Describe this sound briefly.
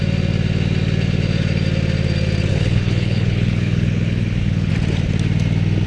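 Craftsman DGT6000 riding mower's Kohler engine running steadily under load as the mower drives up a steep grassy ridge.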